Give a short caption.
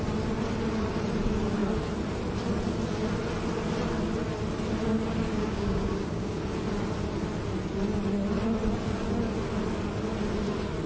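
Many honeybees flying in and out at a hive entrance, a steady, dense buzzing hum.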